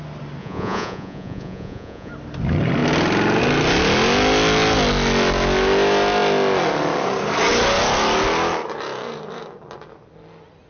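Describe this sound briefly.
Mercedes-AMG V8 cars revving and accelerating hard away one after another, their exhausts loud, each burst rising in pitch through the revs.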